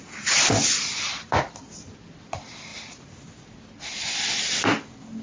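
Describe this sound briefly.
Paperback books slid by hand across a hard tabletop: three brushing swishes of paper on the surface, with two sharp taps as a book is set down.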